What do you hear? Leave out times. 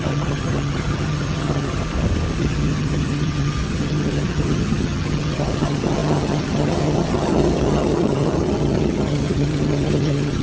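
A vehicle engine runs steadily.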